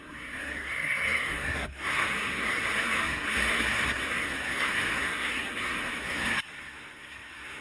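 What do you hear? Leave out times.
Riding noise from a motorcycle on the move: wind rushing over the bike-mounted camera's microphone, with the engine underneath.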